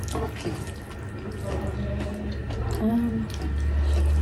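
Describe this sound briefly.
Close-miked eating sounds: fingers squishing and mixing rice on steel plates.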